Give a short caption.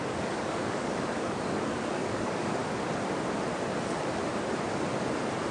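Steady rush of a fast, high-gradient mountain river running over rapids and a riffle.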